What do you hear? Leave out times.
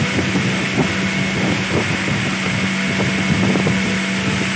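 Fiberglass boat's motor running steadily under way, a constant hum, with wind rushing past.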